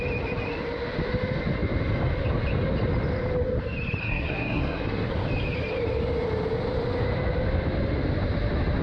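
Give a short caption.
Electric go-kart driven hard on a smooth concrete track: a steady whine from its electric motor over a dense rumble of tires and chassis.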